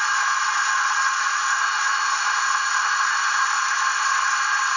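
Warco WM180 mini lathe turning mild steel at about 750 rpm while a CCGT carbide insert takes a 0.5 mm-deep cut: a loud, steady hiss with a constant whine underneath.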